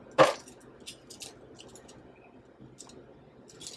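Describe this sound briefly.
Crockery handling: a bowl of seasoning tipped and tapped over shrimp in a glass bowl.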